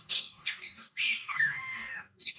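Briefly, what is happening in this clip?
Oriental magpie-robin singing loudly in dense, quick high-pitched phrases.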